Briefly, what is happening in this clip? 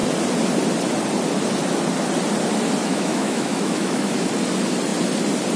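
Steady rush of ocean surf, small waves breaking and whitewater washing toward the shore.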